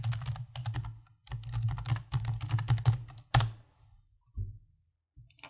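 Computer keyboard typing: a quick run of keystrokes lasting about three seconds, then one louder keystroke, followed by a few scattered clicks.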